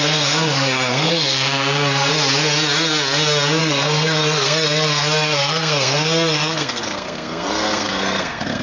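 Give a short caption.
Enduro dirt bike engines revving hard under load, the pitch wavering up and down as the throttle is worked.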